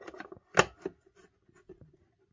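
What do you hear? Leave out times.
Plastic battery compartment cover of a Sony CF-210Y portable radio cassette recorder being slid into place by hand. Light scraping and rubbing.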